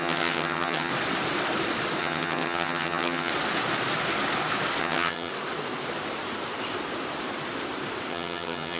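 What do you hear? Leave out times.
Shallow rocky stream rushing over stones and small cascades.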